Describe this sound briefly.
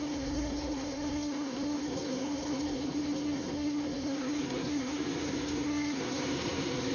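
Metal lathe running and turning a steel part with coolant spraying on the cut: a steady machine hum with one constant tone over an even hiss.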